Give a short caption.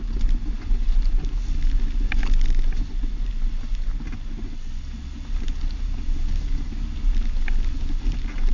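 Jeep driving off-road, heard from a microphone mounted outside on the driver's mirror: a continuous deep rumble of engine, tyres and wind buffeting the microphone, with scattered small knocks and clicks.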